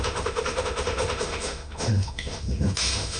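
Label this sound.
puppy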